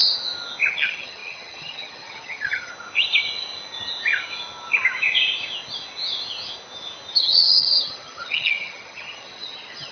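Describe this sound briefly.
Small songbirds calling: scattered short, high chirps and thin notes.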